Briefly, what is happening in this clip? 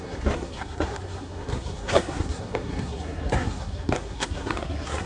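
Unhurried footsteps on grass and dry earth, an uneven pace of soft steps over a steady low rumble.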